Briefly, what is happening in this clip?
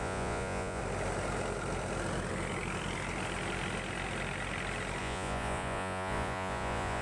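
Tractor-driven Yunas wheat thresher running steadily and loudly under load as wheat is fed in, its threshing drum, belts and fan going together with the tractor engine that drives it.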